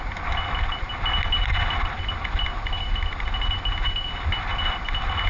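Mountain bike ridden over a bumpy dirt singletrack, heard from a camera mounted on the bike: a steady metallic rattle and clink of the bike and mount over a low rumble from the microphone. Two sharper knocks about one and a half seconds in.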